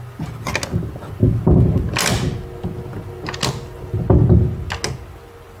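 A locked wooden door's lever handle is tried and rattled: latch clicks and the door thudding against its frame. Two heavy thumps stand out, about one and a half and four seconds in.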